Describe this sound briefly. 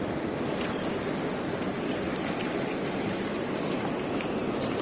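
Steady rush of flowing river water, an even hiss at constant level, with a few faint ticks.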